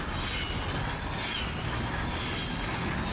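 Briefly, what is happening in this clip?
Cordless battery string trimmer running faintly as it cuts grass.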